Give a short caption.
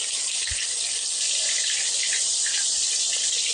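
Marinated cod pieces deep-frying in hot oil in a steel pan. A brief sizzle comes as the first piece goes in.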